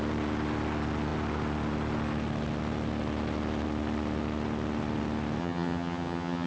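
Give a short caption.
Jump plane's engine droning steadily inside the cabin.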